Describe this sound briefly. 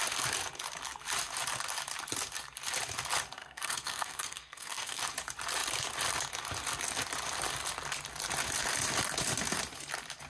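Plastic crinkling and rustling as hands rummage through a clear plastic bag stuffed with small plastic packets of diamond-painting drills.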